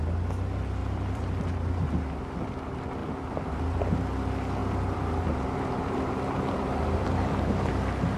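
Jeep Liberty towing a small trailer crawls over a rough, rocky road, its engine running with a low hum that swells and eases, while stones crack and pop under the tyres. It grows louder as it draws close and passes.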